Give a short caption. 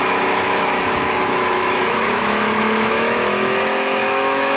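1992 Johnson 60 hp two-stroke outboard motor opened up under throttle, its pitch climbing as the boat picks up speed.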